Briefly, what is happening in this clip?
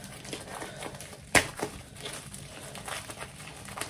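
White plastic mailer bag crinkling and crackling as its glued end flap is peeled open by hand.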